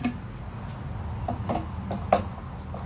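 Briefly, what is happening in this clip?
A few short, sharp plastic clicks and taps as PVC hydroponic grow tubes and their end plugs are handled and fitted into the rack, over a steady low hum.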